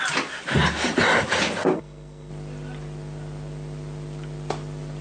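A voice for about two seconds, then a sudden cut to a steady electrical hum that runs on with a single sharp click near the end.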